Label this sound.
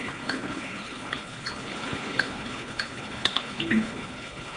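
clicking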